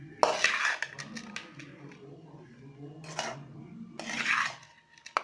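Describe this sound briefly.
A metal spoon scraping and knocking against a metal cooking pot while stirring cooked rice with tamarind paste. There are a few scrapes and clinks.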